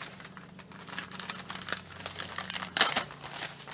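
Newspaper sheets crinkling and rustling as they are unfolded by hand, with a sharp loud crackle about three seconds in.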